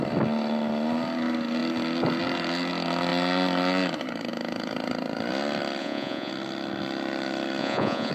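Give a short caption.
Giant-scale RC aerobatic plane's engine and propeller in flight, the pitch rising and falling again and again as the throttle and the plane's distance change.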